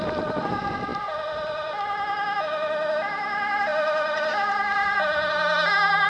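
Fire engine's two-tone siren alternating high and low about every two-thirds of a second, growing louder as the truck approaches on an emergency run. A short noisy rumble is heard in the first second.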